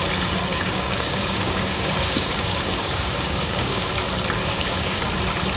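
Deep fryer of hot grease sizzling and bubbling steadily as battered chicken wings fry.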